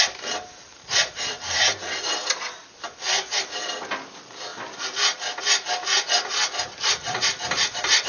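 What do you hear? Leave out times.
Coarse cross-cut hand file rasping across a cast-iron manifold flange in repeated strokes, scraping off gasket residue fused to the iron.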